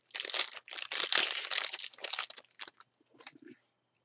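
Plastic wrapper of a 2012 Topps Series 1 jumbo pack of baseball cards being torn open and crinkled. A dense rustle lasts about three seconds, then a few soft handling sounds follow.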